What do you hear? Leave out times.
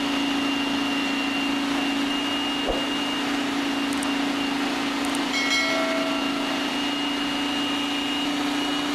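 Food processor motor running at a steady high speed, blending carrot and apple juicer pulp into a crust mixture.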